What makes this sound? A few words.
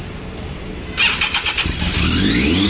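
motorcycle engine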